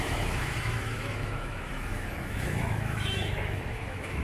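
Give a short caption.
Street traffic passing close by: cars and motor vehicles running, a steady low engine rumble with road noise.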